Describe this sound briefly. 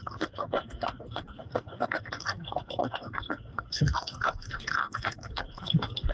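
Close-miked chewing and biting: an uneven run of short, sharp crunches and clicks as a mouthful of food is chewed, including bites into a raw green vegetable.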